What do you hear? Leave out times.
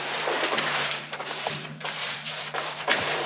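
Paintbrush strokes on a stretched canvas: a run of irregular scratchy swishes over a low steady hum.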